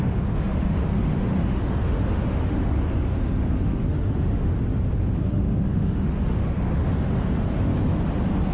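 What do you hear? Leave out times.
Performance powerboat engines running hard at speed, a loud steady drone, with wind on the microphone and water rushing past the hull.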